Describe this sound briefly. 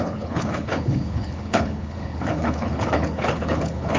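Tracked hydraulic excavator's diesel engine running steadily while its steel bucket pushes and settles loose riprap stones.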